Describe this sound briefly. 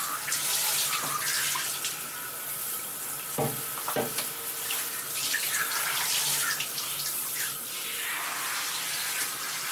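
Handheld shower head spraying water that splashes onto wet clothing and into the bathtub.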